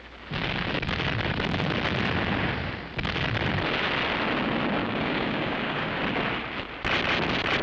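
Heavy naval gunfire: three sudden blasts, a few seconds apart, each followed by a long rumble.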